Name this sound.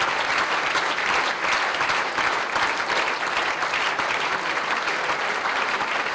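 applause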